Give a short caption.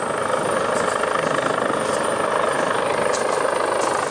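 Coastguard search-and-rescue helicopter flying low overhead.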